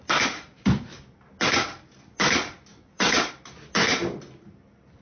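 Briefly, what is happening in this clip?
Pneumatic nail gun firing nails into the corners of a wooden hive box.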